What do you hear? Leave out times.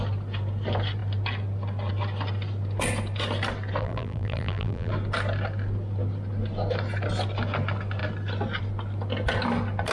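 Irregular plastic and metal clicks, taps and clatter as a CPU heatsink with its fan and plastic air shroud is handled and seated over the processor in an open Dell Optiplex 3020 SFF case. A steady low hum runs underneath.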